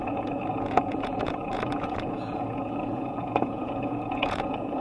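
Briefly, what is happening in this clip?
Bicycle riding noise picked up by a handlebar-mounted camera: tyre rumble with knocks and rattles from the bike.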